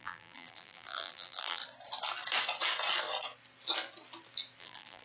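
Foil wrapper of a hockey trading card pack crinkling and crackling as it is handled and opened, in a dense run of crackles from about a second in to about four seconds.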